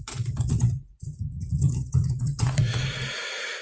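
Computer keyboard typing: a quick run of keystrokes as a terminal command is entered, picked up by a laptop or headset microphone over a low hum, with a brief hiss near the end.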